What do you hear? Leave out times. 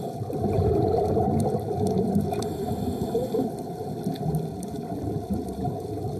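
Underwater sound of a scuba diver breathing through a regulator: a low bubbling rumble of exhaled bubbles that swells and fades.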